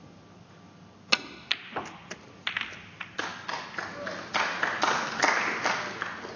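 Snooker balls clicking sharply as the cue ball strikes a red, which is potted. Then scattered claps build into brief audience applause that fades before the end.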